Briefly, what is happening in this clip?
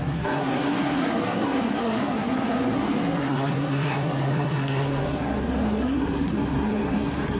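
A steady low mechanical hum from a vehicle or street machinery, with faint voices over it.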